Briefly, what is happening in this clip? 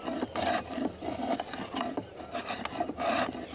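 Steel spokeshave cutting shavings from a wooden hammer handle held in a shaving horse.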